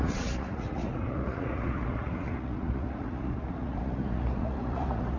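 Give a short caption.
City street traffic.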